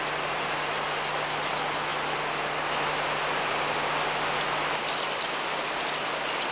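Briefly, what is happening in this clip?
Metal climbing gear jangling.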